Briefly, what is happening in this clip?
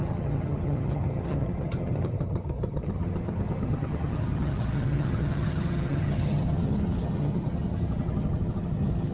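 Lanz Bulldog D6516's single-cylinder two-stroke hot-bulb engine running steadily under load, its rapid, even exhaust beat pulling a mulcher through pasture grass.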